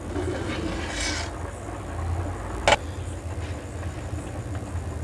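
Steady low hum around a covered aluminium pot of boiling macaroni on the stove, with one sharp metallic clank about three seconds in as the pot is opened and a metal spoon goes in to check the pasta.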